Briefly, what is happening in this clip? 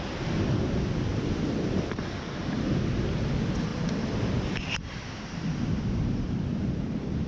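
Linville Falls' white water pouring and churning through a rock gorge: a steady rushing roar. Gusty low rumbling of wind on the microphone runs under it.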